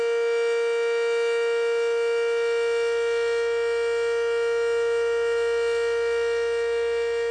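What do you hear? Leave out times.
Werden Electric B-115 omnidirectional warning siren sounding the steady Full Alert signal: one loud, unwavering held tone rich in overtones.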